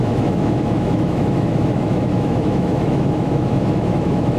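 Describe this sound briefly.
Steady cabin noise inside a Boeing 777-300ER in flight: a low, even rush of airflow and GE90 engine noise, with a faint steady tone above it.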